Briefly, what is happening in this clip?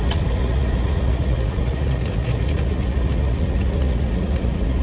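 Peterbilt 389 semi truck's diesel engine running as it creeps along at low speed, a steady low drone heard from inside the cab.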